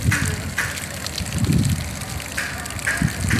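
Wind rumbling irregularly on a phone microphone carried on a moving bicycle.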